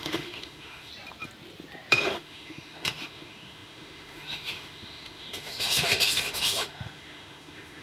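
Metal spatula clinking and scraping against a steel kadai of curry in a few short, separate bursts, with sharp clicks between them.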